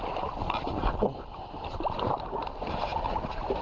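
Shallow river water rippling and splashing around an inflatable canoe, with irregular splashes as a person wades alongside it in the shallows.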